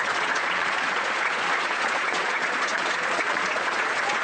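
Audience applauding steadily, a dense, even patter of many people clapping.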